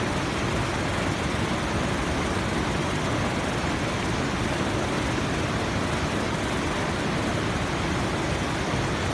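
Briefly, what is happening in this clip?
Bopath Ella waterfall and the rapids below it: a steady, unbroken rush of falling and churning water.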